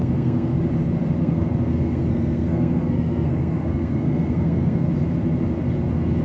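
Steady cabin noise of a Boeing 737-800 in flight, heard inside the cabin beside the wing: its CFM56-7B turbofan engines and the airflow make an even low rumble with a few steady hums.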